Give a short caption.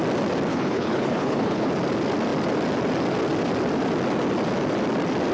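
Boeing Stearman biplane in cruising flight, heard from the open cockpit: the steady drone of its radial engine and propeller mixed with the rush of the slipstream, unchanging throughout.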